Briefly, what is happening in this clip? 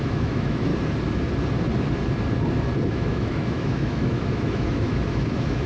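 Seoul Subway Line 4 electric train running at speed, heard from inside the passenger car: a steady low rumble of wheels on rails.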